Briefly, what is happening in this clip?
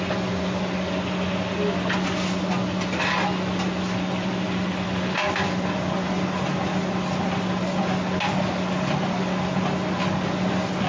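Oil frying in a large aluminium cooking pot while a long metal ladle stirs, knocking sharply against the pot several times, over a steady low machine hum.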